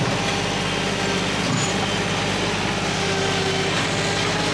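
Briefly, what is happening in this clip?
Kioti compact tractor's diesel engine running steadily while its front loader backfills a post hole, with scattered sharp knocks from the loader bucket and falling dirt and rocks.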